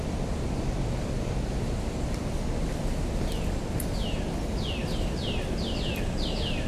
Right next to a bridge that passes over the creek at Tanyard Creek Trail. People are traveling over the bridge on the right side, and water can be heard faintly over the sound of trees blowing in the wind. Birds and traffic create sounds in the distance. A low cut was added in post.
[Tascam Dr-100mkiii & Primo Clippy EM-272]